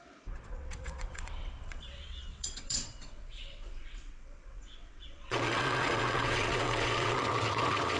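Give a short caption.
Bench drill press boring into a wooden knife-handle block.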